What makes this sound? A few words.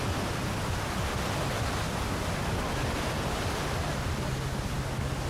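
ocean waves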